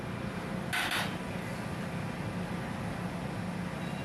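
Steady low hum of a SEPTA Regional Rail car standing at a platform, with a sharp double clank about a second in as the vestibule side door shuts.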